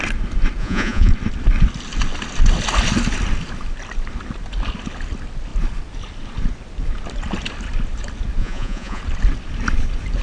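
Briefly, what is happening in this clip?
A dog wading and splashing in shallow lake water, with irregular sloshing and rubbing from the camera strapped to its head.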